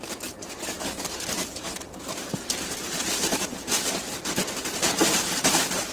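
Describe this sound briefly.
Plastic courier mailer bag crinkling and rustling as hands tear it open and slide a cardboard box out, in a dense run of quick crackles.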